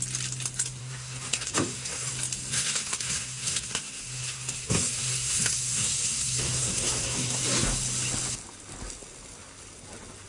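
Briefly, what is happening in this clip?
Food sizzling and crackling in a frying pan on a wood-burning tent stove, with a steady low hum under it and a few taps of a utensil on the pan.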